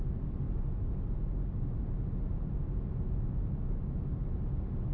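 Steady in-cabin drone of a BMW 330e xDrive Touring held at its top speed of about 220 km/h: wind and road noise over the 2.0-litre four-cylinder turbo petrol engine pulling in sixth gear.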